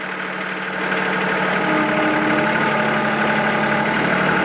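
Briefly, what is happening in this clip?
Kubota compact tractor's diesel engine running as the tractor drives with its loader bucket down.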